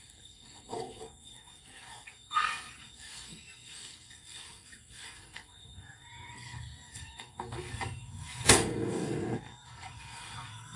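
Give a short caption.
A rooster crowing faintly in the background.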